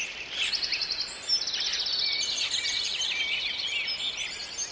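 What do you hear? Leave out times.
Songbirds singing in a dense chorus of high chirps and trills.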